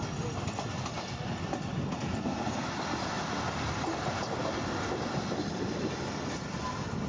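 Pak Business Express passenger train running at speed, heard from inside a moving coach: a steady rolling rumble with the wheels clicking over rail joints every so often.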